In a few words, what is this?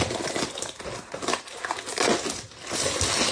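shrink wrap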